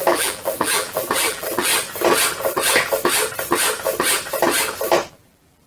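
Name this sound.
hand pump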